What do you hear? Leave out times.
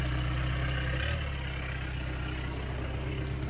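Off-road SUV engine running steadily at low revs.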